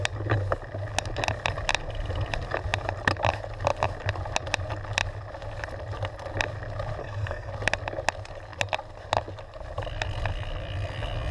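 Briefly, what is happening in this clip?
Mountain bike riding down a loose gravel trail: knobbly tyres crunching over stones and the bike rattling, with frequent sharp clicks and knocks over a steady low rumble.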